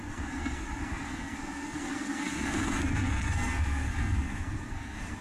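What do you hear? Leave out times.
Fast, swollen river water rushing and splashing around a whitewater kayak, with low rumbling buffeting on the microphone that comes and goes.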